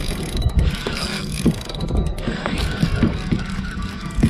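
Fishing reel being worked on a hooked fish: irregular mechanical clicking from the reel, a few clicks a second, over a steady low rumble.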